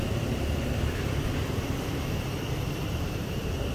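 Small wheeled shopping cart being pushed along, its wheels rolling across the floor in a steady low rumble.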